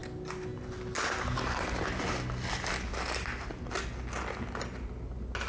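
Crinkling and rustling of small plastic hardware bags being rummaged through by hand, in search of a missing nut. The dense crackle starts about a second in and dies away just before the end.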